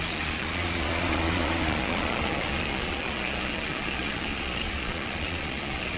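Istobal M12+ rollover car wash spraying the car with its 80-bar side high-pressure jets: a steady hiss of water pelting the bodywork over a low machine hum, with the low rumble swelling briefly about a second in.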